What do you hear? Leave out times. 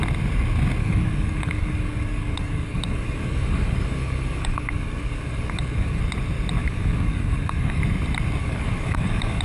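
Wind buffeting and crackling on a motorcycle-mounted camera's microphone during a ride, with louder gusts several times, over the low, steady hum of the motorcycle's engine.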